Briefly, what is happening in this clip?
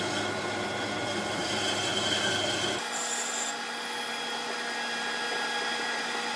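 Band saw running and cutting through a thick aromatic cedar blank: a steady whir with the hiss of the blade in the wood.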